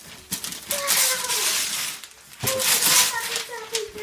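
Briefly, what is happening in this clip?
Gift wrapping paper being ripped and crinkled off a box, in several rustling, tearing bursts, with voices in between.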